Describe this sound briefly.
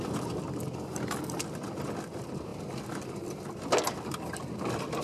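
Subaru driving over a rough forest dirt track: the engine running under load amid the rumble and small knocks of the body over bumps.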